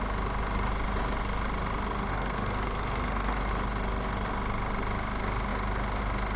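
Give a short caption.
Steady, unchanging hum with hiss, like a small machine running; no speech and no sudden sounds.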